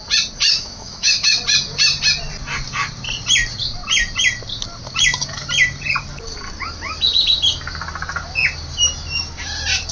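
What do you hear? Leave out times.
Birds chirping in short, high calls.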